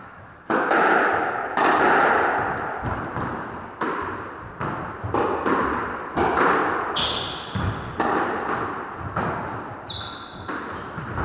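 A squash rally: the ball is struck by rackets and smacks off the court walls, a sharp, echoing crack every half-second to second. A couple of short, high shoe squeaks on the wooden floor come in the second half.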